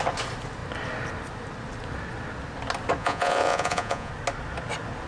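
Light clicks and taps of hands working plastic parts of a truck instrument cluster as gauge needles are pressed on. About three seconds in comes a quick run of clicks and a short clattering rattle.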